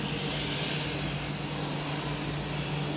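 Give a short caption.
Radio-controlled model tipper truck and crawler dozer running.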